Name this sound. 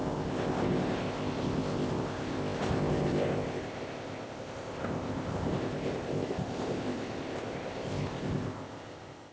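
soundtrack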